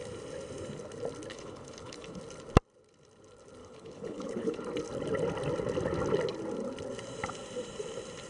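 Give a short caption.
Underwater sound of a scuba diver breathing through a regulator: bursts of exhaled bubbles swelling and fading several times over a steady watery hiss.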